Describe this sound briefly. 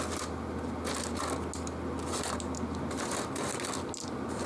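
Small round game pieces clicking against each other and against the box tray, mixed with the rustle of cloth drawstring pouches as hands sort through a boxed board game; irregular clicks over a steady background hiss.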